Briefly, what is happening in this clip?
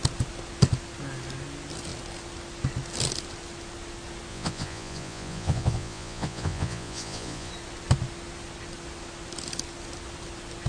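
Computer keyboard being typed on, with irregular bursts of key clicks and pauses between them, over a steady low hum.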